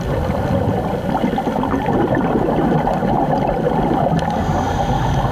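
Underwater bubbling and gurgling, typical of a scuba diver's exhaled air streaming from the regulator, with a faint high hiss about four and a half seconds in.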